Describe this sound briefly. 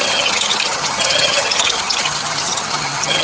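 Water from a small fountain pump trickling and splashing out of a clear plastic hose into a plastic-lined reservoir.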